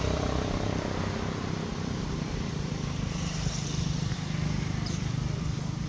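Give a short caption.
Steady low hum of a running engine, with a few faint clicks.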